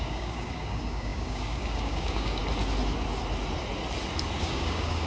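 Wind buffeting the microphone outdoors: a steady low rumble that swells a little midway.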